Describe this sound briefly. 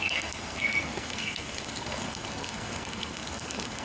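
A paper poster soaked in barbecue sauce, Pepsi and Everclear burning on a grill: a steady hiss of small flames with frequent crackles and pops.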